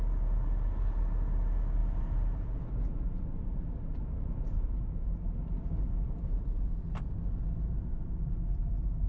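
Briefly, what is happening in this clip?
Opel Omega B 2.2 DTi four-cylinder engine and road noise, heard from inside the car while driving: a steady rumble with a faint engine hum.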